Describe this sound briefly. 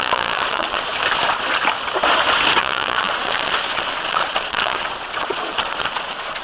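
Wet mud sloshing and squelching as African forest elephants and their calves wade and wallow in a muddy pool, with many short splashes.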